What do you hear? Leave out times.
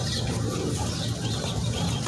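Racing pigeons cooing, with scattered light clicks and knocks from a shipping box being handled.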